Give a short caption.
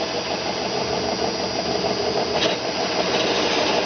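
Bowl coring machine cutting a core out of a spinning wood blank: the curved coring knife shears wood with a steady, loud cutting noise and a fast rattling chatter, over the hum of the lathe motor.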